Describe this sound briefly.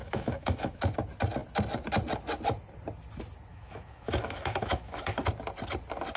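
Many quick, irregular clicks and scrapes from wooden chopsticks knocking and rubbing inside a homemade cardboard whack-a-mole toy as its balls are worked up and down through the holes.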